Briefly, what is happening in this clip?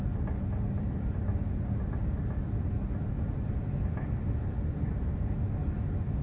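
Steady low rumble of a container ship under way at sea, with a steady machinery hum over it.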